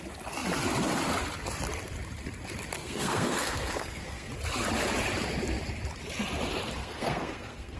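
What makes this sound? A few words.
lake waves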